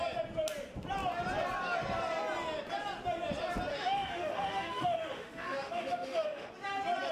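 Several voices shouting over one another around a cage fight, cageside urging from corners and crowd, with one sharp smack about half a second in.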